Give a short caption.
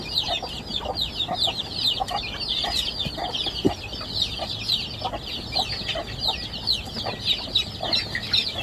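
Chickens and their chicks feeding as a flock: a continuous chorus of many high, overlapping chick peeps, with scattered clucks from the hens.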